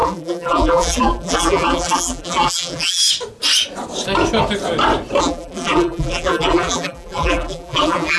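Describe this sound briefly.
Pietrain-cross piglets squealing and grunting in rapid, repeated cries while being held up by the hind legs for iron injections.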